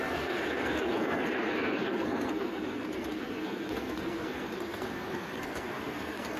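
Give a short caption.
Toy electric trains running on the layout track: a steady rolling clatter of wheels on rail.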